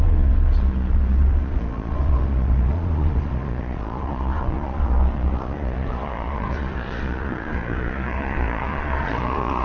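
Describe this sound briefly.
Street traffic.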